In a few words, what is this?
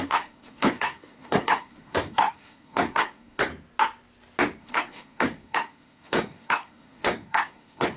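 table tennis ball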